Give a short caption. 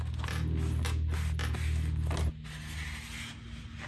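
Paper being handled on a desk: printed sheets rustling and sliding, and a plastic card scraped and tapped along a fold to crease it, giving many short scrapes and clicks.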